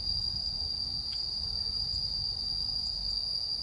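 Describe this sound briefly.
Insects in the surrounding trees and grass giving one steady, unbroken high-pitched buzz, with a few faint taps now and then.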